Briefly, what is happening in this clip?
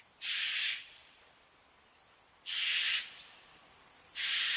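Eurasian jay giving its contact call, the call jays use between each other as an all-clear.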